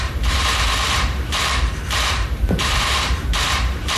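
Press cameras' shutters firing in rapid bursts of clicks, a new volley about every half second, as a group poses for a photo.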